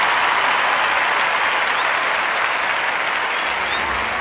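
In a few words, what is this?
crowd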